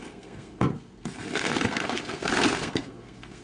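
Fast-food paper packaging being handled on a table: rustling and crackling, with one sharp knock about half a second in.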